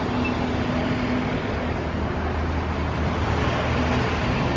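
Motor vehicle running steadily: a low engine hum under an even wash of road and wind noise.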